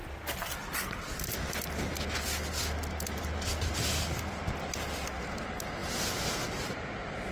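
Footsteps and rustling from handling, with scattered small clicks and one sharp tick about five seconds in, over a low steady rumble.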